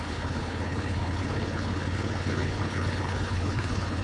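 BMW F750GS motorcycle's parallel-twin engine running steadily as the bike is ridden, a low even hum.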